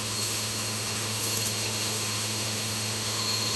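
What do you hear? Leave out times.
Vacuum cleaner running steadily, its hose end sucking sequins, confetti and bottle caps off a carpet.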